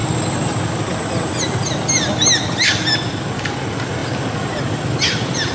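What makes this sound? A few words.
bird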